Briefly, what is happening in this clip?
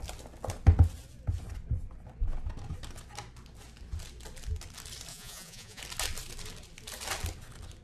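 A trading-card box handled with a few sharp knocks.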